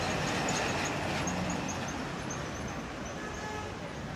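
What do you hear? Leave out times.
Steady traffic noise of a busy city avenue: engines and tyres of passing cars, taxis and a pickup-based tow truck towing a car.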